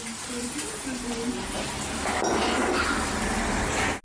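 Kitchen clatter of dishes and utensils: a sharp clink about two and a half seconds in, followed by a brief rush of noise.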